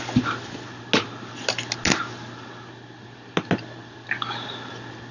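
Scattered clicks from a computer being operated by hand, single and paired sharp clicks a second or so apart, over a faint steady low hum.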